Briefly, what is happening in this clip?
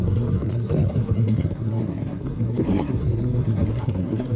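Yamaha 15 hp outboard motor running steadily at trolling speed, a low drone under the rush and slap of water along a small fibreglass boat's hull.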